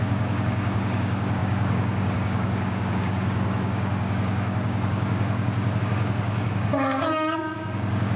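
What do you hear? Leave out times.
Class 55 Deltic diesel locomotive, its two Napier Deltic two-stroke engines running steadily.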